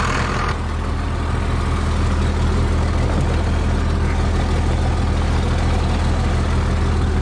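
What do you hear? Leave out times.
School bus's straight-piped International DT466 inline-six diesel idling steadily just after a cold start on a freshly charged battery.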